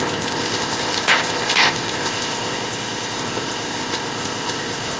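Stew of meat, peas and artichokes simmering in a steel pot, a steady bubbling hiss, with two sharp knocks about a second in.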